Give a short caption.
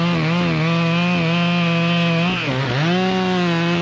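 Stihl 661C two-stroke chainsaw bucking logs.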